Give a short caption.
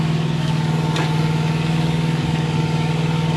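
Hanix mini excavator's engine running steadily while it digs.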